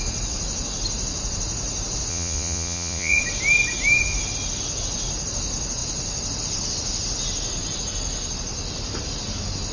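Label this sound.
bird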